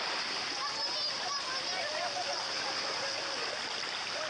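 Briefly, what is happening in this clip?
Small sea waves splashing and lapping steadily.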